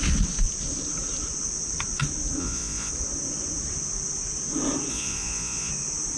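A single sharp click of a rifle safety being pushed off to fire (the 'red' showing) about two seconds in, over steady high insect chirring.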